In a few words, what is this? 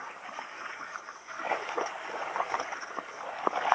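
fish splashing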